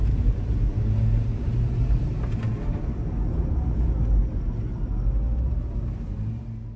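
Vehicle engine and tyre rumble heard from inside the cab while driving over an unsealed forest track. It cuts off abruptly near the end.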